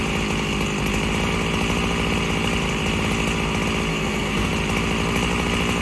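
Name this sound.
chainsaw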